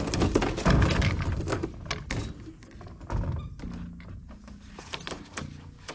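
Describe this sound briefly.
Knocks, clatter and scrapes of long PVC pipes being handled and laid onto a small utility cart's metal bed.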